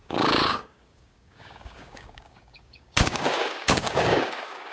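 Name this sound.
shotgun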